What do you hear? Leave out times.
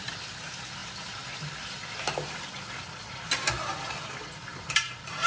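Boiled trotters (paya) frying in about a cup of hot oil in an aluminium pot.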